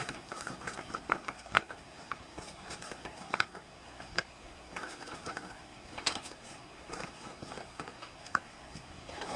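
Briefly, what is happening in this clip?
Small, thin wooden jigsaw pieces clicking and clattering against each other as hands sort and pick through a loose pile, in irregular flurries of light taps with an occasional sharper click.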